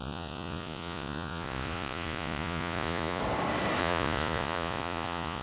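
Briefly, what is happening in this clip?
Traffic on a rain-wet road.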